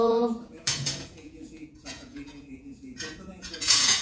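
Metal spoons and forks clinking and scraping against plates as rice is served: a few light clinks about a second in, then a louder clatter near the end.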